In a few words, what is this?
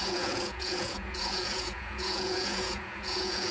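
wood lathe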